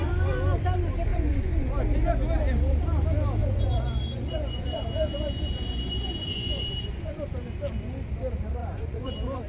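Street sound: a vehicle engine's low, steady rumble under several people talking in the background, with a steady high-pitched tone from about three and a half to six and a half seconds in.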